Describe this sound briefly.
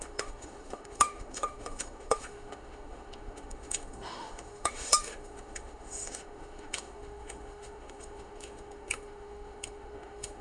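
A metal spoon clinking again and again against a stainless steel pot and bowl while someone eats stew, with chewing between the clinks.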